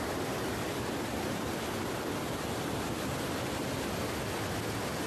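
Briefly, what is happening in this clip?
Wild, rain-swollen stream pouring over rock in a small waterfall: a loud, steady rush of churning whitewater.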